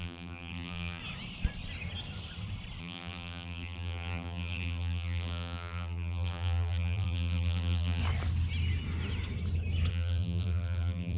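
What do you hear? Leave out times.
Outdoor ambience.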